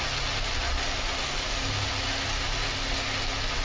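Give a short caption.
Chopped tomatoes and onions sizzling steadily in hot oil in a nonstick frying pan while a spatula stirs them.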